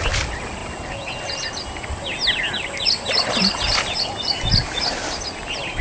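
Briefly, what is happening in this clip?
Birds chirping in quick repeated runs over a steady high-pitched insect drone.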